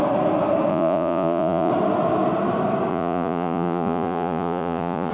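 Keihan 9000-series electric train pulling into the station to stop. Its motor whine falls slowly in pitch as it brakes, over the rumble of the wheels on the rails.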